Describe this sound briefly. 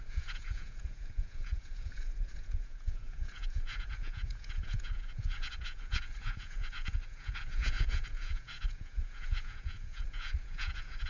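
Mountain bike ridden fast over a leaf-covered dirt trail: a steady rumble and constant clattering of tyres and frame over leaves and bumps.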